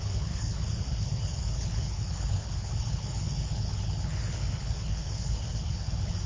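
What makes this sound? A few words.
insects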